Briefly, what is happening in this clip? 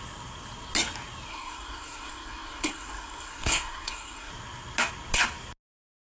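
A metal spatula knocking and scraping against a metal wok while raw chicken pieces are stirred.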